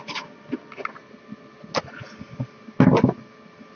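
A printed paper sheet handled close to the microphone: scattered light taps and rustles, with one louder rustle about three seconds in.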